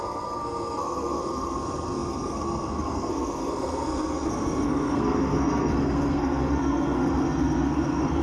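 Droning, rumbling intro of a death doom track: a low rumble under a held tone, slowly swelling in loudness before the band comes in.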